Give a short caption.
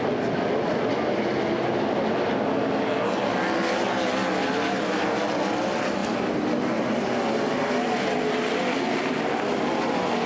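A field of winged sprint cars racing on a dirt oval, their V8 engines running hard together in a loud, continuous drone whose many pitches rise and fall as the cars throttle through the turns.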